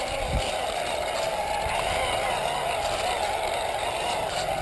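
Radio-controlled scale Land Rover running with a steady whirr, its battery running flat.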